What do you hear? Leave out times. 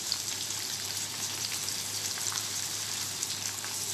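Shrimp shallow-frying in hot oil in a non-stick frying pan: a steady sizzle with many small pops and crackles.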